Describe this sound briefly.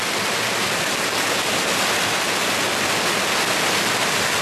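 Dense firecracker barrage: long strings of firecrackers going off together in a continuous, unbroken crackle.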